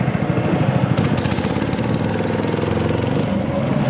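Diesel engine of a DC688Q combine harvester running steadily under way as the machine drives through a flooded paddy, heard from on board. A hiss rises over it for about two seconds in the middle.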